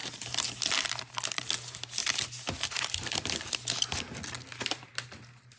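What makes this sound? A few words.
card pack wrapper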